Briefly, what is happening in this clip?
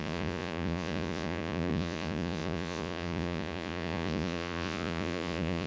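Steady city traffic noise heard from a bicycle moving between lanes of congested cars and trucks: engines running, with a constant rush of wind and road noise.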